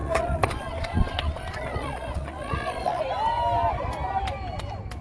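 Many high voices shouting over one another at a girls' soccer match, players and spectators calling out during an attack on goal. Sharp clicks are scattered throughout, over a low rumble.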